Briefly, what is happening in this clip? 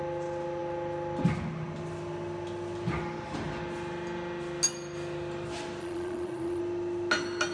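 Steady hum of a hydraulic compression moulding press.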